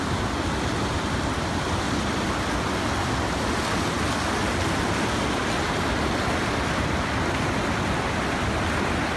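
The Chenab (Chandrabhaga) River rushing past: a steady, even noise of fast, choppy water running close by.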